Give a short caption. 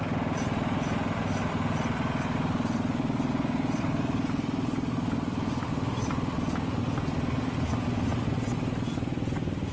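A small engine running steadily at a constant speed.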